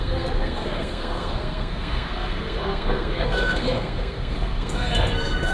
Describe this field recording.
From the station platform, Went export